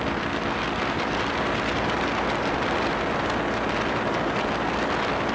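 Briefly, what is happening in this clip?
Ultralight aircraft engine and propeller running steadily in flight.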